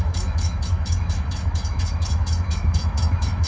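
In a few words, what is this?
train horn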